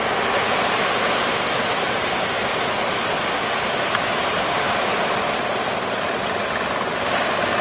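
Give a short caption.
Steady rushing of surf as waves break and wash in, with no engine or voice standing out.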